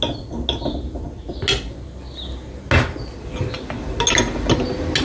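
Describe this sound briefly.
Homemade steel pulley puller being worked with a wrench on a washing-machine motor's pulley: irregular metal clinks and knocks of the wrench and steel bar.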